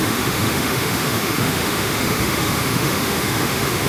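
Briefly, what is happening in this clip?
Heavy rain falling in a steady hiss.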